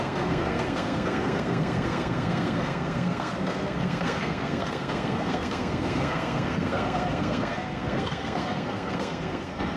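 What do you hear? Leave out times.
Passenger coaches behind two Class 50 diesel locomotives rolling past close by and into a tunnel: a steady, loud clatter of wheels over the rail joints, mixed with the diesel locomotives working hard ahead in the smoky tunnel.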